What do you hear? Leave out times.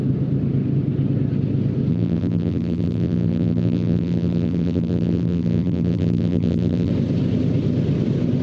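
Lead diesel locomotives of a loaded Union Pacific coal train, GE C45ACCTE (ES44AC) units, running under power as the train approaches: a steady low engine drone that grows gradually louder throughout.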